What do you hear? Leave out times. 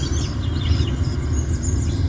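Pause in a live radio broadcast heard over the car's speakers: a steady low hum.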